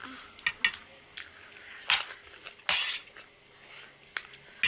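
Metal spoons and forks clinking and scraping on plates, including a stainless-steel plate, while two people eat noodles: about five short, sharp clinks spread out, the loudest a little after two seconds in, with faint eating noises between.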